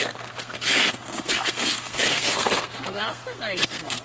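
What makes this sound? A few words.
ice crunching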